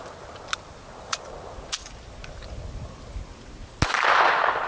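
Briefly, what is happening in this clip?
Beretta 21A Bobcat .22 LR semi-auto pistol firing.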